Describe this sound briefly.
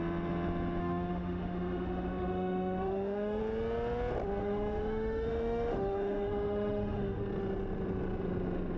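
Onboard sound of a BMW S1000RR's inline-four engine at highway speed.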